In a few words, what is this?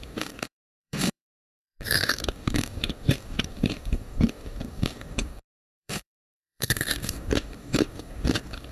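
eating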